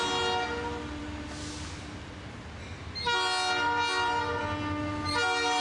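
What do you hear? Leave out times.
Air horn of Florida East Coast diesel freight locomotives blowing a series of blasts for a road crossing as the train approaches.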